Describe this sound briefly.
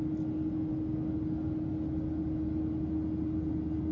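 Cabin noise of a Boeing 737-800 in flight beside the wing: a steady rush of air and the drone of its CFM56-7B turbofan engines.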